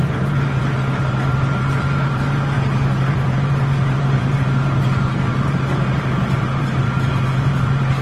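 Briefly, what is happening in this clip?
Sawdust rotary drum dryer line running: a steady low machinery hum with a faint high whine above it.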